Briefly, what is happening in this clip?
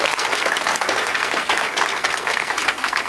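A large audience applauding.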